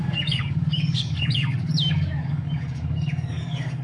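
Small birds chirping in quick, repeated short calls, thinning out after about halfway, over a steady low hum.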